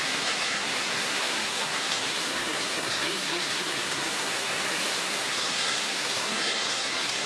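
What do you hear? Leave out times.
MP 59 rubber-tyred metro train pulling out and passing close by, a steady loud rolling rumble with a faint whine that rises slowly in pitch as it gathers speed.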